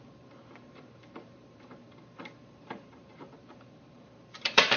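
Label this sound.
screwdriver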